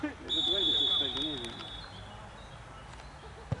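A single long, steady whistle blast, typical of a referee's whistle, sounds for about a second and a half over men talking nearby. A sharp knock follows near the end.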